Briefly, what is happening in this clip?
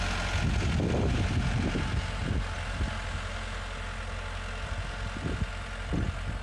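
Massey Ferguson 375 tractor's four-cylinder diesel engine running under load as it pulls a disc plough through the soil.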